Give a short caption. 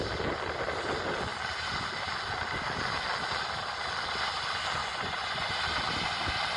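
John Deere 8R370 tractor's six-cylinder diesel running steadily under load while pulling a Köckerling Rebell cultivator through stubble, with the rushing of discs, tines and roller working the soil.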